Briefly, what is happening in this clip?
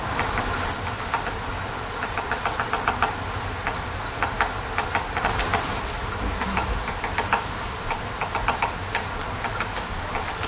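Great spotted woodpecker pecking and chipping at birch bark while foraging.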